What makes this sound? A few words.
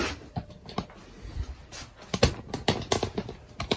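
handling clicks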